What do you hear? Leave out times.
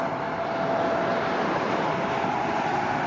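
Heavy trucks and cars passing on a motorway, a steady rush of tyre and engine noise.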